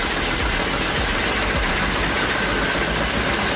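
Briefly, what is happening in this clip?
Small electric motor of a miniature toy fruit juicer running steadily with a fast even ticking as it crushes grapes.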